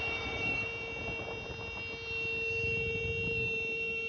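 A long steady horn-like tone, with a shrill upper part over a lower note, held unchanged and cut off abruptly at the end, over a low rumble.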